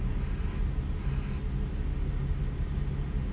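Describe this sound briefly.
Heavy diesel wheel-loader engine running steadily, a low drone heard from inside a loader cab.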